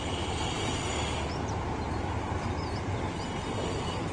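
Steady low background rumble, with a few faint, short high chirps about midway.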